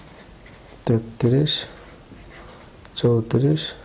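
Marker pen writing numbers on paper, quiet scratching strokes, with a man saying two short words in Bengali, about a second in and about three seconds in. The voice is the loudest sound.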